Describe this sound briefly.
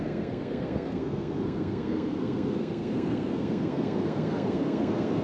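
Steady, unbroken roar of breaking ocean surf, a dense low rumble with no distinct strokes.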